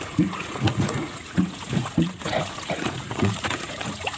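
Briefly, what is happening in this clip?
Spring water trickling and splashing from a small spout onto stones and into plastic bottles as they are filled. Scattered clicks and knocks come from the plastic bottles being handled.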